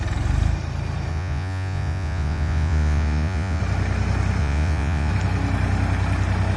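Tractor diesel engine running. It grows louder about half a second in and then holds a steady low drone.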